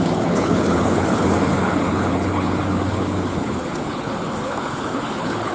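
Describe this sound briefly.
Street traffic noise: a vehicle engine humming close by over general road noise.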